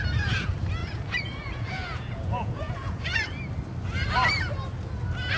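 A flock of gulls calling overhead: many short squawking cries overlapping in bunches, busiest about three and four seconds in.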